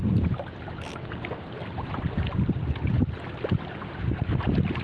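Choppy sea water lapping and splashing in many small, irregular slaps, with wind buffeting the microphone for the first half second.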